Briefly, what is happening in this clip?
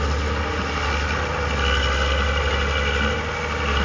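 Diesel engines of two Komatsu excavators running under working load, their note swelling and easing as the booms and buckets move.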